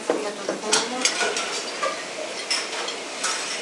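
Forks clinking and scraping on plates as several people eat pasta, with scattered sharp clinks.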